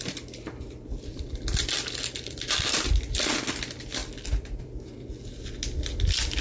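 Plastic trading-card pack wrappers crinkling as they are handled and torn open, in several short bursts.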